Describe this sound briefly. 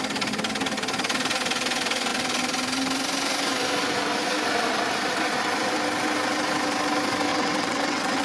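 A ride-on miniature live-steam locomotive running along the track.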